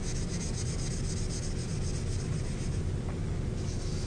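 Cotton pad rubbing pastel chalk onto paper in quick, repeated back-and-forth strokes, laying down a dark-to-light gradation, over a steady low background hum.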